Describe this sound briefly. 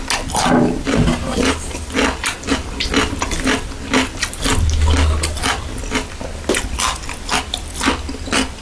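Close-miked chewing of braised green-onion kimchi with pork belly: a quick, irregular run of wet mouth clicks and smacks throughout.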